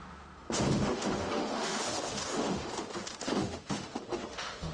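A sudden loud crash about a second in, followed by several seconds of breaking glass and clattering impacts.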